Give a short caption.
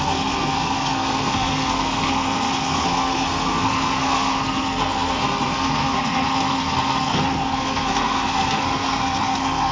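Multi-blade rip saw (gang saw) running steadily and ripping boards fed through its roller feed: a loud, even machine noise with a steady hum and whine that does not change.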